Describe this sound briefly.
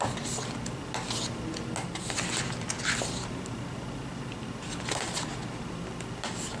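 Pages of a sticker book being flipped and handled: several papery swishes with sharp ticks and rustles scattered between them.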